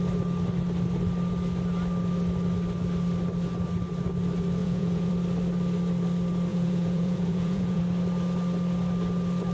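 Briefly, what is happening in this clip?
Motorboat engine running steadily at towing speed, a constant even hum, over the rush of the wake and wind buffeting the microphone.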